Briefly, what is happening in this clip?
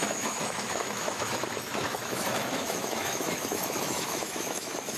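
Six-horse hitches of draft horses trotting close past on a dirt ring: a dense, continuous clatter of many hoofbeats.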